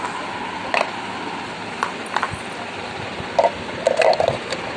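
Hard plastic parts of a manual onion chopper clicking and knocking together as the blade unit is handled and set into the clear bowl: a few single light knocks, then a louder cluster of knocks about four seconds in.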